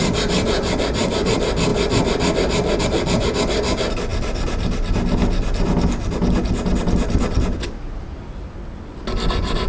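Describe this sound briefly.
Steel hand file scraping back and forth along a knife blade clamped in a filing jig, in quick repeated strokes.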